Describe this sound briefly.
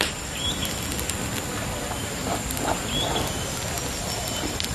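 Wood campfire crackling, with scattered sharp pops and two much louder snaps.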